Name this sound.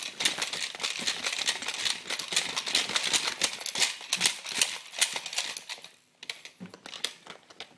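toy handling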